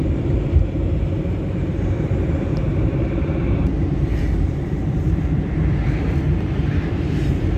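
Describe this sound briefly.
Steady engine and road rumble heard from inside a moving vehicle, with a couple of brief knocks.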